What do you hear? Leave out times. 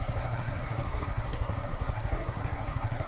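Honda Forza 350 scooter's single-cylinder engine running at low speed as the scooter rolls slowly into a parking spot, a steady low pulsing.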